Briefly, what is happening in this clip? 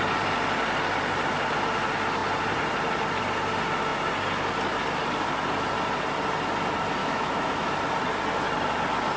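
2008 Tesflex 250 eight-colour flexo label printing press running in production: a loud, steady mechanical din with several steady humming tones and no change over the whole stretch.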